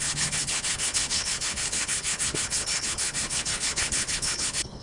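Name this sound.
scrubbing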